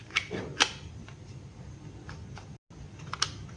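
Scattered plastic clicks and taps from handling a Panasonic KX-TGK210 cordless phone handset: its back cover being fitted back on and its keypad buttons pressed. A few quiet clicks come near the start, and more near the end, the loudest just before the end.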